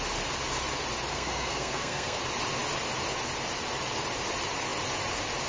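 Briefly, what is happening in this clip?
Heavy rain pouring in a steady, even hiss, driven by strong wind.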